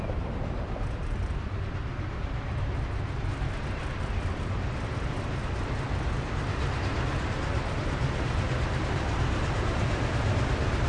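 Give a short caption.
Norfolk & Western J-class 4-8-4 steam locomotive No. 611 approaching through a tunnel.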